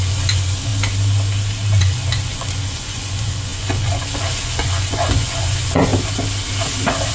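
Minced garlic sizzling in hot olive oil in a nonstick frying pan as it is stirred with wooden chopsticks. The sizzle is a steady hiss, broken by a few sharp taps of the chopsticks against the pan, the loudest about five and a half seconds in.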